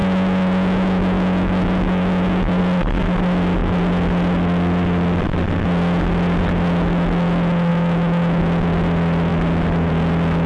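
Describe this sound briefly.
Motorcycle engine running at a steady cruising speed, heard from on board with wind and road noise. The pitch holds nearly level.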